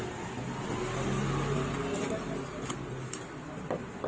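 Large knife cutting through a scaled snapper chunk on a wooden chopping block, with a few light ticks and then one sharp knock of the blade striking the wood near the end. A low engine hum sits underneath.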